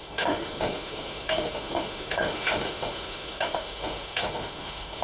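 Sliced onions and cumin sizzling in hot oil in an aluminium pot while a steel ladle stirs them, clinking and scraping against the pot again and again. The sizzle gets louder about half a second in, once the stirring begins.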